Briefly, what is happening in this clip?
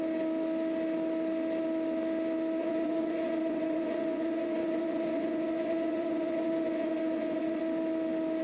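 Cessna 172N in cruise flight, heard from a camera mounted outside the aircraft: a steady engine-and-propeller drone with a held pitched tone, over rushing airflow on the microphone.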